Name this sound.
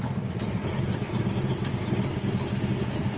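car exhaust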